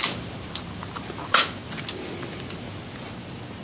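A few light clicks, then one sharp plastic snap about one and a half seconds in, from handling a plastic salsa tub and its lid.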